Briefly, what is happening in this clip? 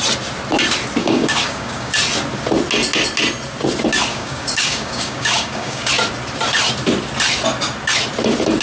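Metal ladle scraping and knocking against an iron wok as salt with peppercorns and star anise is stirred and tossed dry over the flame, the salt grains rustling.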